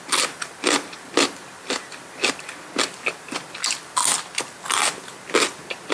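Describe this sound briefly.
Close-up chewing and biting of spicy seafood papaya salad with jumbo shrimp: continuous wet chewing clicks.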